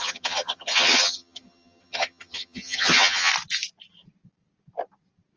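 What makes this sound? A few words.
card pack wrapper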